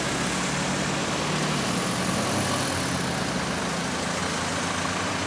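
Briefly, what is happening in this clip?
A slow procession of cars passing one after another, their engines running at low speed in a steady, loud mix.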